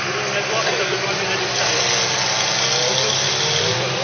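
Off-road trial vehicle's engine running steadily at low revs as it creeps nose-first down into a steep dirt gully, with spectators' voices over it.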